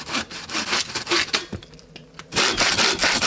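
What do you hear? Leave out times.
A hand saw cutting through a green branch in rapid back-and-forth strokes.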